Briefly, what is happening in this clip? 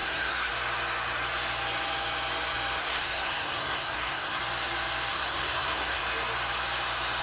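Alexander Model 3A pantograph milling machine's spindle running steadily with a steady high whine, its 1/8-inch four-flute carbide end mill cutting a circular pocket through thin German silver sheet.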